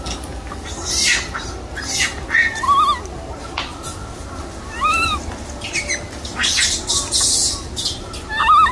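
Baby macaque giving short, thin whimpering cries, each rising and falling in pitch. There are single cries a few seconds apart, then three in quick succession near the end, with brief rustling of dry leaves in between.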